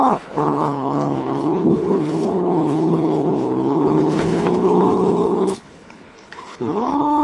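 Wet tabby cat, wrapped in a towel after a bath, yowling in low, wavering growl-yowls: a short call, then one lasting about five seconds that breaks off, and another beginning near the end. This is an upset cat protesting at being held.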